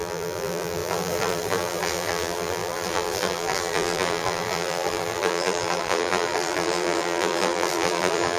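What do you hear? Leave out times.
Hankyu electric commuter train running past the platform, its wheels clacking over rail joints and points.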